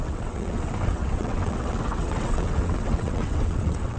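Steady wind rushing over a handlebar-mounted action camera's microphone as a mountain bike descends a dry dirt trail, a heavy low rumble mixed with the tyres rolling over the ground.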